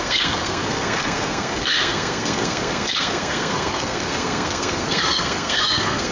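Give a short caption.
Parrots calling from a tree.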